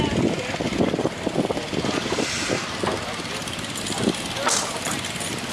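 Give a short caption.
Gunshots from blanks fired in a staged gunfight.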